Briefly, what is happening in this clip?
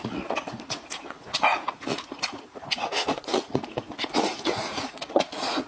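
Close-miked eating: wet chewing, slurping and lip-smacking, full of quick sharp clicks.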